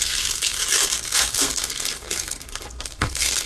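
Foil trading-card pack wrappers crinkling and rustling in irregular bursts as packs are handled and opened by hand, with a single light knock a little before the end.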